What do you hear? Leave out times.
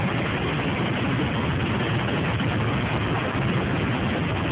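Suzuki TL1000R's V-twin engine running at road speed under a steady rush of wind noise.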